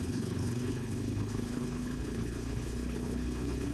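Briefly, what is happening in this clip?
Yamaha TW200's single-cylinder four-stroke engine running through an aftermarket full exhaust system. It idles steadily.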